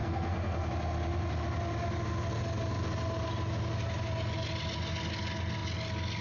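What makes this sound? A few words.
freight train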